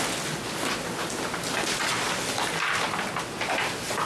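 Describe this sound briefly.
Paper rustling as sheets are leafed through and turned over, in short irregular strokes.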